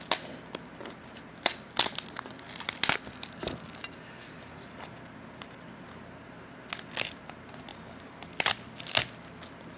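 Packing material crinkling and crackling as it is handled and pulled apart, in irregular sharp crackles with a quieter spell midway.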